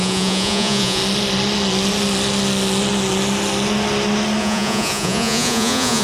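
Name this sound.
diesel truck engine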